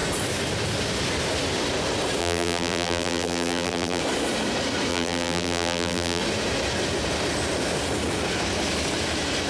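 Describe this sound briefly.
Freight cars (tank cars and covered hoppers) rolling past close by: a steady, loud rumble and clatter of steel wheels on the rails, with a few faint, brief wheel squeals.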